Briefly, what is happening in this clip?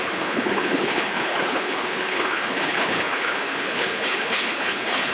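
Union Pacific freight train of three-bay covered hopper cars rolling past close by: a steady rumble of steel wheels on rail.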